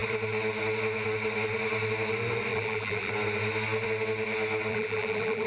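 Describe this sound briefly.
DJI Flame Wheel 450 quadcopter's brushless motors and propellers running steadily in flight, heard up close from a camera mounted on the frame: a constant buzzing hum with one strong pitch that wavers slightly.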